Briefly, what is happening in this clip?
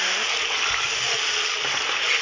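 Steady sizzling as ketchup and green seasoning hit hot browning, brown sugar caramelized in oil, in a large aluminium pot.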